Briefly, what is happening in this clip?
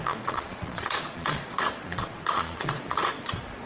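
Rapid, irregular plastic clicking from suction-cup window clamps being set and pressed down on a convertible top's rear glass.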